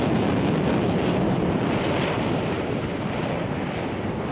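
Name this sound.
jet engine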